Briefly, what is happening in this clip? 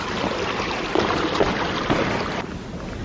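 Footsteps of a hiker in trail-running shoes on a stony path: a few scattered crunching steps over a steady rushing noise.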